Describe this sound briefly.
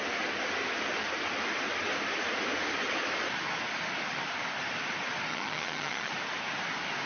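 Steady heavy rain, an unbroken hiss of falling water that shifts slightly in level a few times.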